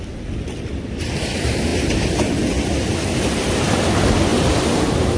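Small sea waves breaking and washing up a sandy beach. The hiss of the surf swells about half a second in and is loudest around three and a half to four and a half seconds in, over a steady low rumble of wind on the microphone.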